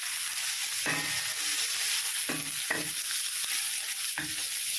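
Shallots, lemongrass and ginger sizzling steadily in hot oil in a wok as they are sautéed. A wooden spatula stirs them, scraping against the wok about five times.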